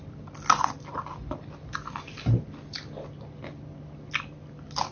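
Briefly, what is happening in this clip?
Close-up eating sounds: short, scattered crunches and chewing as fresh cucumber slices and spiced shrimp are bitten and chewed, over a faint steady hum.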